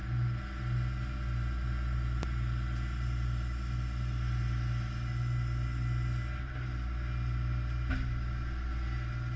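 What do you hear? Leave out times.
Fishing boat's engine and hoisting gear running under load with a steady deep hum while a net bag of about 500 kg of fish is lifted aboard.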